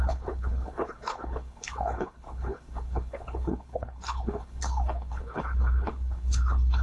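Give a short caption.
Close-miked crunching of crumbly, frozen coloured ice being bitten and chewed, a fast, irregular run of sharp cracks.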